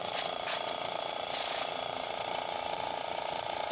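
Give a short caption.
A/C vacuum pump running steadily, a steady motor whine with several even tones, while the car's A/C system is being evacuated. A few light clicks of hoses and fittings being handled sound now and then.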